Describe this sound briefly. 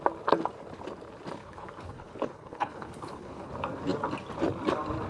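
E-bike rolling over a rough dirt and gravel trail: a steady rumble of tyres on the ground.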